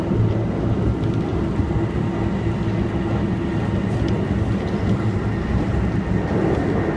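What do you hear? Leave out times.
Kintetsu 1233 series electric train running at speed, heard from inside the passenger car: a steady rumble of wheels on the rails, with a constant hum and a few steady tones from its motors.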